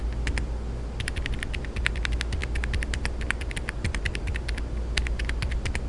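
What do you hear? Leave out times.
Typing on a gasket-mounted Meletrix ZoomPad number pad built with WS silent tactile switches, a PC plate, all foams and thick PBT keycaps, unmodded: quick runs of muted keystrokes.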